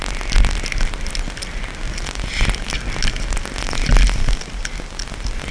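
Irregular crackling and rustling with scattered short knocks, the sound of a body-worn camera moving with a splitboarder riding through powder snow.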